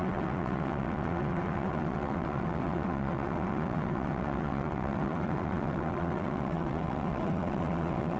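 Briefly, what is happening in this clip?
Steady cabin noise of a jet airliner in cruise flight: an even roar of engines and rushing air, heard from inside the cabin at a window seat.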